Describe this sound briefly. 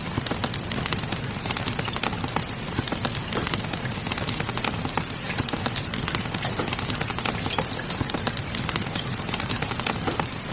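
Steady rain mixed with a crackling fire, with frequent small pops and snaps over the even hiss of the rain.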